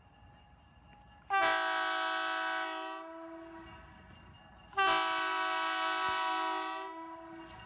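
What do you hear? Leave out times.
Budd Rail Diesel Car passing close by, its engine and wheels rumbling over the rails, with wheel clicks thinning out as it moves away. After a lull, its multi-note air horn sounds two long blasts and a short one.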